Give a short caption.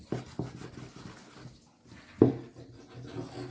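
Round aluminium tray of thick cooked arabaşı dough being shaken and knocked against a wooden cutting board to level it: an irregular series of thuds and knocks.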